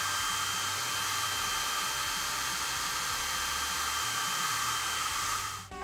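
Hair dryer running on a steady blow with a thin whine, cutting off suddenly near the end.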